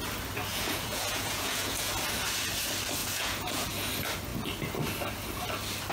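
Close-miked chewing of a mouthful of fries, soft crunching with small wet mouth clicks scattered through.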